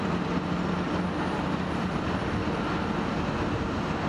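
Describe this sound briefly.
Caterpillar 330D L excavator's diesel engine running steadily under load with its hydraulics working while it moves a concrete jersey barrier.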